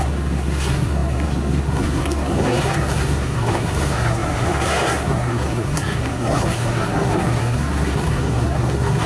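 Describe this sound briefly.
Engine of a motorized bangka (outrigger boat) running steadily underway, a constant low drone, with brief rushes of water and wind noise now and then.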